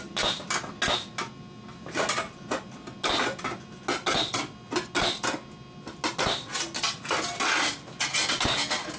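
A hole punch going through a steel sheet-metal panel at the workbench: an irregular run of short, sharp metallic clicks and clacks as the holes are punched and the panel is handled.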